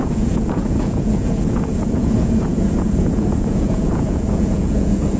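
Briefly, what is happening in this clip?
A Class M2c diesel-electric locomotive running at speed, heard from its open cab window: a steady engine drone with irregular clicking and clattering from the wheels on the track, and wind rushing past.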